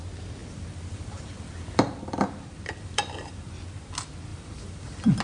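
China teacup clinking against its saucer: several separate light clinks, starting about two seconds in, over a low steady hum. A short low sound near the end.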